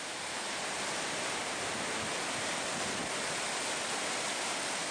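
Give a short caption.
Whitewater mountain creek rushing over rocks.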